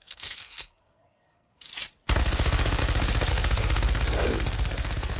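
Sustained burst of rapid machine-gun fire starting about two seconds in, after a couple of brief short sounds, and running on without a break.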